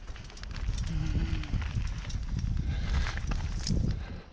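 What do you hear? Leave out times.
Mountain bike descending a rough dirt trail: steady rumble of tyres and wind on the microphone, with scattered clicks and knocks as the bike rattles over rocks, and a few brief voice sounds from the rider.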